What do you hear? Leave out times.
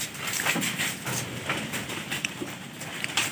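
Goats moving about on a raised wooden-slat shed floor: scattered light clicks and taps from their hooves on the slats.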